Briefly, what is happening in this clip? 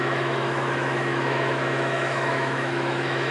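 Leaf blower running steadily at full speed.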